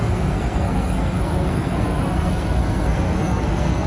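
Steady city road traffic with a double-decker bus passing close by, its engine running with a low rumble.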